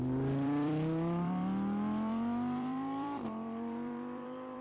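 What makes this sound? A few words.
car engine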